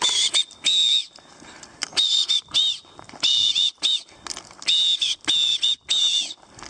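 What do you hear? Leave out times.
A handheld safety whistle blown over and over in short, loud, warbling blasts, often two or three in quick succession, to make noise and warn off a bear.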